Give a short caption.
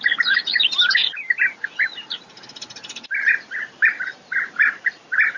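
European bee-eaters calling in a colony: many short calls repeated in quick succession and overlapping.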